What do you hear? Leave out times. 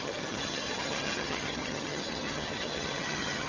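Empty coal hopper cars of a freight train rolling past: a steady rumble and clatter of steel wheels on rail.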